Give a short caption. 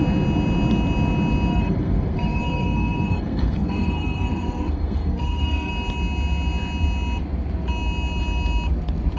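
Inside the cabin of a jet airliner rolling along the runway just after landing: a steady low rumble of engines and wheels, easing a little as the aircraft slows.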